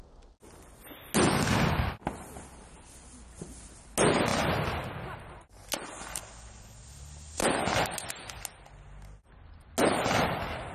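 Four loud firecracker bangs, one every two to three seconds, each a sudden blast that rings out and fades over about a second, with quieter noise and small crackles between them.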